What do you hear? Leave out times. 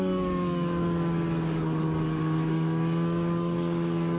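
Arctic Cat M8 snowmobile's 800 cc two-stroke twin running at a steady cruising pitch, rising and falling with the throttle.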